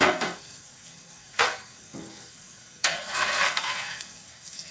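A steel spoon scrapes and knocks against a frying pan, twice briefly and then for about a second near the three-second mark, as a disc of gram-flour sev is turned in hot oil. The oil sizzles faintly underneath.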